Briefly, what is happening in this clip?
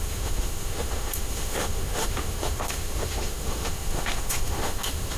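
Close-miked chewing and mouth sounds of a person eating rice and curry by hand, with many small wet clicks and smacks scattered throughout, along with fingers mixing rice on the plate. A faint steady high whine runs underneath.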